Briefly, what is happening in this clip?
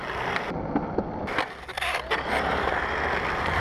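Skateboard wheels rolling on concrete ramps and banks, a continuous rough rumble, with a few sharp clacks of the board hitting the ground.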